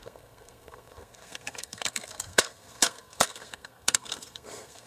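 A string of irregular sharp clicks and knocks, beginning about one and a half seconds in, the loudest four a fraction of a second to half a second apart.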